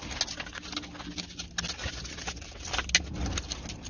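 Small children's scissors snipping through paper, an irregular run of quick, light snips.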